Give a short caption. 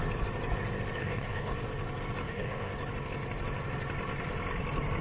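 Fishing boat's motor running steadily as the boat moves across the lake.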